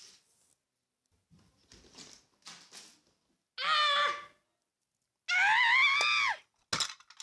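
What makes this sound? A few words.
human scream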